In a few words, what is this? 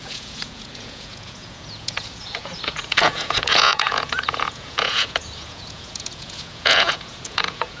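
puppy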